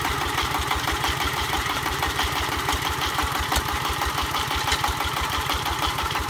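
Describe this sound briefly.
Single-cylinder diesel engine of a two-axle công nông farm vehicle running steadily with an even chugging beat as the vehicle crawls through deep mud.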